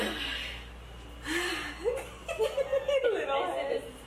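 Several women chuckling and laughing, a few short laughs one after another, mixed with a little half-spoken voice.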